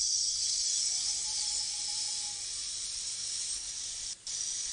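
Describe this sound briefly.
Hot air rework station blowing a steady hiss while the Super I/O chip's pins are reflowed.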